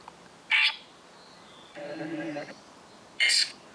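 Necrophonic ghost-box app sounding through a phone's speaker: a short burst of hiss about a second in, a brief steady pitched tone around the middle, and another hiss burst near the end. These are the app's scanning fragments, which the group listens to for spirit answers.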